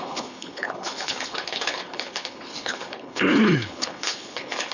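Plastic snack packaging crinkling and rustling in a run of small crackles and clicks as it is handled, with a short voice sound about three and a half seconds in.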